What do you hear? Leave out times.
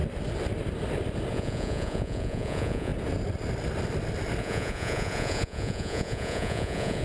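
Steady wind rush on the microphone mixed with the rumble of a drift trike's wheels rolling on asphalt during a fast downhill run.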